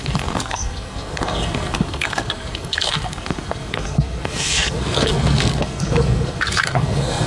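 Hooked crucian carp splashing and sloshing at the water's surface as it is played on a pole rod and drawn in, in irregular bursts, with scattered clicks and rustles of tackle being handled.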